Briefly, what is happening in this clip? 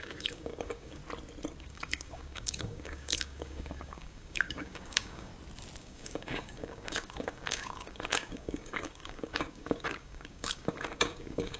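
Close-miked biting and chewing of Napoleon cake: the flaky puff-pastry layers and crumb topping crunch and crackle in many sharp little bursts between softer, moist chewing.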